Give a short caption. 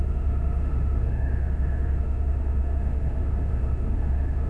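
Helicopter in flight heard from inside the cabin.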